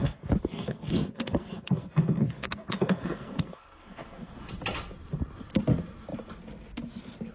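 Handling noise from a phone held close to the microphone: rustling with irregular clicks and knocks as it is turned and moved about.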